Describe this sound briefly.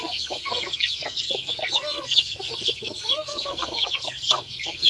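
A flock of chickens: many chicks peeping in a continuous high chorus, with hens clucking underneath.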